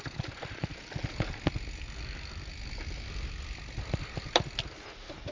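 Mountain bikes rolling past one after another: tyres crunching over the trail, with many short clicks and knocks and a low rumble that swells in the middle.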